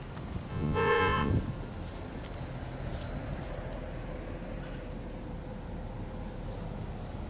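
A car horn gives one short toot about half a second in, over a steady low rumble of engine and traffic noise.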